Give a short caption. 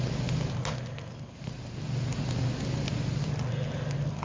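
Freshwater snails roasting in their shells on glowing wood embers.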